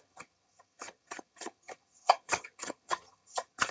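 A deck of tarot cards being shuffled by hand: a quiet, irregular run of short card snaps and flicks, several a second.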